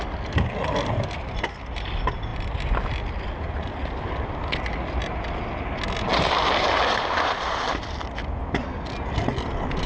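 Stunt scooter's hard wheels rolling over asphalt, with sharp clacks and knocks scattered through. A louder rough rushing noise runs for about two seconds midway.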